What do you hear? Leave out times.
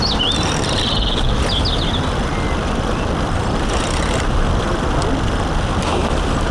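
Small birds chirping and singing in short, repeated phrases over a steady outdoor background rush.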